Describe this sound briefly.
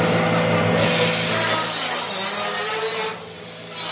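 Plasma cutter cutting the steel wall of a 1000-gallon tank.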